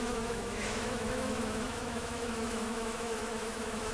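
Honeybee colony buzzing over an open hive: a steady hum of many bees at the exposed frames.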